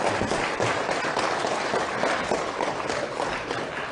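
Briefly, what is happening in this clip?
Audience applauding.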